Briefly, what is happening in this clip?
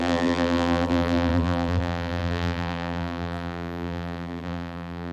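Freight cars of a BNSF intermodal train, loaded with containers and truck trailers, rolling past on the rails: a steady loud rumble of wheels on track with a held humming tone.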